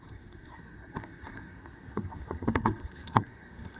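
Small clicks of a key being worked into the lock of a plastic fresh-water filler cap, with the bunch of keys knocking and jangling. A few sharper clicks come about two to three and a half seconds in.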